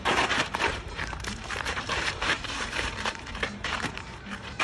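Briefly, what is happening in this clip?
Boxing gloves smacking as punches land during sparring: a scatter of sharp slaps.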